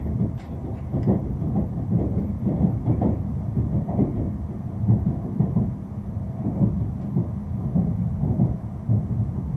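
A Tohoku Shinkansen bullet train heard from inside the passenger cabin: a steady low rumble with irregular knocks and rattles from the running gear as it rolls toward the station at reduced speed.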